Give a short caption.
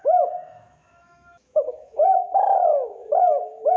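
Spotted dove cooing.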